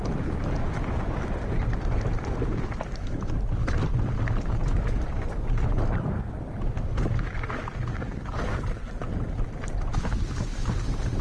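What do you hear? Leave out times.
A mountain bike ridden fast down a dry dirt trail: heavy wind rumble on the GoPro's microphone over the hiss of the tyres, with frequent sharp knocks and rattles as the bike goes over bumps.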